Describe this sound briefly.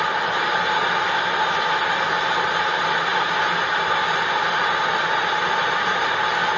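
Coleman Exponent Denali backpacking stove burning at full flame: a steady, even rushing hiss of gas and flame from the burner.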